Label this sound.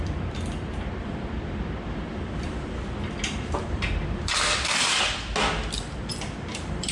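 power tool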